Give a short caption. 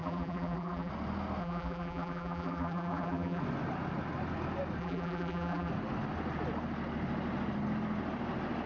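Unimog truck's engine running steadily at low revs as the truck creeps through a muddy water crossing toward a stuck off-roader.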